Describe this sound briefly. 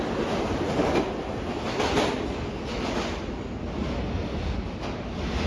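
Alstom R160A subway train pulling out of an underground station and running off into the tunnel. Its wheels clack over rail joints several times, and the rail noise fades as the train recedes.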